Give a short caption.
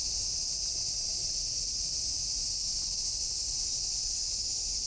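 Loud chorus of insects, a dense, steady high-pitched buzzing that does not let up, with a low rumble underneath.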